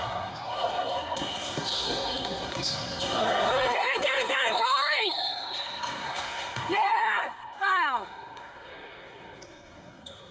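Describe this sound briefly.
Basketball shoes squeaking on a hardwood gym floor in about six short bursts of squeals, over a steady background of spectators' voices in a large hall.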